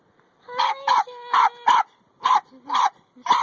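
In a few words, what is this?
dog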